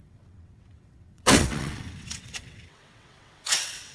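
Two gunshots about two seconds apart. The first is the louder, with a long fading echo and two quick clicks after it; the second is shorter.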